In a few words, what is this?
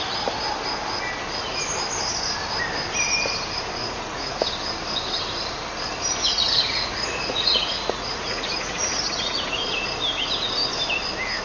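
insect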